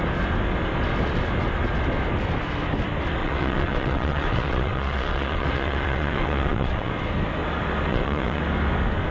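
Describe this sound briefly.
Motorcycle engine running at a steady cruise, mixed with wind rush and tyre noise on a gravel road.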